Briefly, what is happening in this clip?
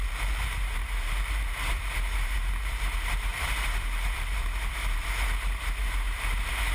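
Steady wind noise over a helmet-mounted camera's microphone at road speed, with a BMW R1200GS motorcycle's boxer-twin engine running evenly underneath.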